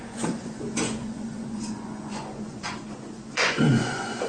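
Light clicks and one sharper knock about three and a half seconds in as the computer case is handled near its top fans, over a faint steady hum that stops shortly before the knock.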